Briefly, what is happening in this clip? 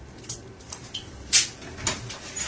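Wooden kitchen cupboard being opened and things handled in it: a few short knocks and clicks.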